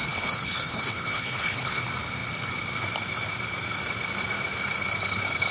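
Night insects trilling steadily in two high pitches, the higher trill pulsing for the first couple of seconds; a faint click about three seconds in.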